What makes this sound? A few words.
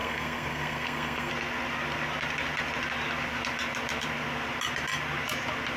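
plastic bag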